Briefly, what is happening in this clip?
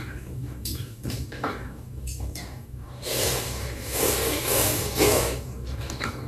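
Close-up eating sounds: slurping rice noodles and chewing, with many small wet clicks.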